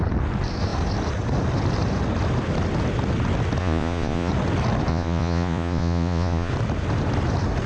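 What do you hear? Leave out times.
Heavy wind noise on the microphone of a KTM 390 Adventure at highway speed, over the steady drone of its single-cylinder engine, which is held under 6,500 rpm while the bike is new and running in.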